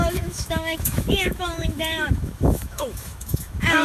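Boys' voices calling out in short, high-pitched cries, with scattered thuds of bodies landing on a trampoline mat.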